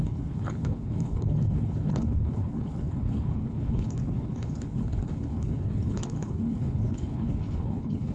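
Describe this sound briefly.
Steady low rumble of a car's engine and tyres on the road, heard from inside the cabin while driving.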